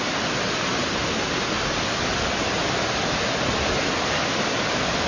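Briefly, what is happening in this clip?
Steady rush of creek water pouring through rock pools and small falls, running high after heavy rain.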